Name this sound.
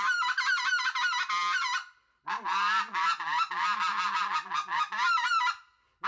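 goose call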